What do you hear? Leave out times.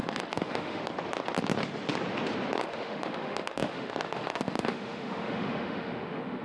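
Fireworks display.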